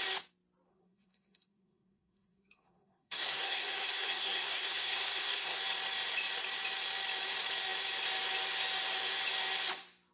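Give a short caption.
Electric drill spinning a spring-loaded stone cylinder hone in the oiled cylinder bore of a Sea-Doo Spark engine block, with the motor running at a steady speed.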